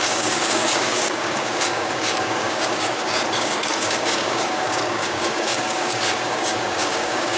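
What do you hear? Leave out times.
Steady rushing hiss of a 55-gallon drum wood-stove evaporator at work: maple sap at a hard boil in its steel pans while a fan blows on the hardwood fire, with a faint steady hum underneath.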